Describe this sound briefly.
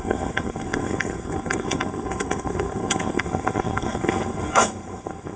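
Small metallic clicks and ticks of steel pliers gripping and turning a thread-cutting tap in a hole in a die-cast metal cabinet, at uneven intervals.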